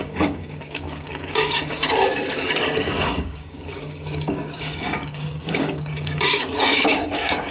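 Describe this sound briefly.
Steel spoon scraping and clanking against a metal pot while cauliflower is stirred into a masala, with several sharp knocks of the spoon on the pot.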